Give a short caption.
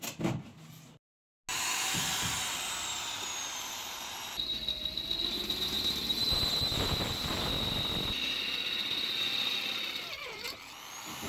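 Corded Total hand drill, clamped in a drill stand, running and boring into a square steel tube.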